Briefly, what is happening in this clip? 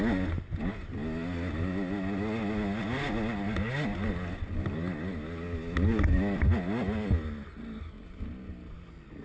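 Enduro motorcycle engine revving up and down as the bike is ridden over rough ground, picked up by a helmet camera.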